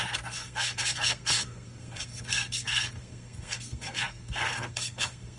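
Die-cut cardstock being handled and slid over a glass craft mat: faint, irregular scratchy rubs and light paper ticks.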